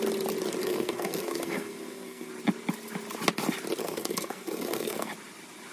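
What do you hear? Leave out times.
Typing on a computer keyboard.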